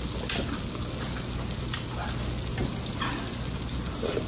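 Close-up eating sounds: quiet chewing with a few light clicks of metal chopsticks and spoon, over a low steady hum.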